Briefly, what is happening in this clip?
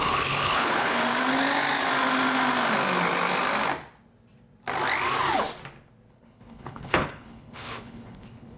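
Corded drill with a hole saw cutting into a wooden board.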